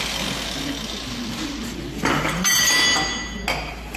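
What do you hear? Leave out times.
Angle grinder with a thin cut-off disc cutting through a steel square-tube bracket on a car chassis frame.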